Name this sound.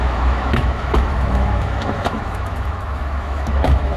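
car door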